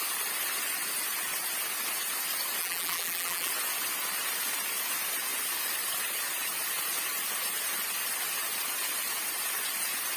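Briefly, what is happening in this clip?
Small waterfall splashing down a rock face into shallow water below: a steady rush of falling water that stays even throughout.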